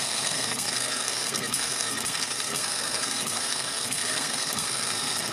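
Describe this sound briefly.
A few sharp clicks.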